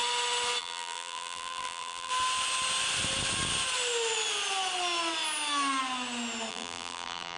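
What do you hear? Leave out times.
Electric plunge router running at speed with a steady high whine as it cuts the oak-and-resin panel.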